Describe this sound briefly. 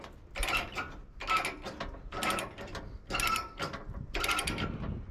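Steel tie-down chain and a ratchet load binder being worked to cinch the load down: a run of ratcheting clicks and chain links clanking.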